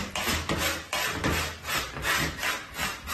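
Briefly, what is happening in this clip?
A spoon stirring and scraping thick mayonnaise around a ceramic plate.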